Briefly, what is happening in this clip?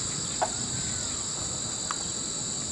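Steady evening chorus of crickets and other insects, a continuous shrill trill.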